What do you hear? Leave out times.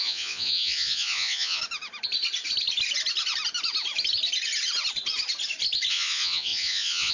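Lure recording of a flock of whistling ducks (belibis) calling, with dense, overlapping high chirping whistles that run almost without pause.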